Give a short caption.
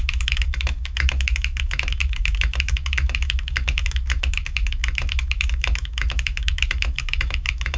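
Fast, continuous typing on a QK60 custom mechanical keyboard with lubed Strawberry Milk tactile switches, an aluminium plate, a non-flex-cut PCB and no foam, the keys clacking in a dense rapid stream.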